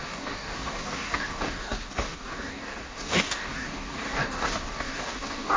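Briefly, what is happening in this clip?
Mountain bike riding down a dry dirt singletrack: tyres rolling over packed dirt and gravel with wind rumble on the microphone, and the bike rattling and knocking over bumps.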